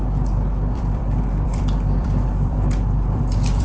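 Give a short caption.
Plastic craft wire (PVC weaving wire) being pulled and knotted by hand.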